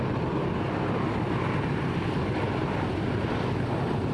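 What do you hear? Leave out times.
Fairchild C-123 Provider flying past overhead.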